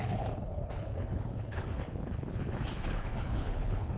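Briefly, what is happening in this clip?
Matterhorn Bobsleds coaster car, an Arrow Dynamics bobsled, running along its tubular steel track: a loud, continuous rumble of wheels on rails, broken by many sharp knocks and jolts from a very rough ride.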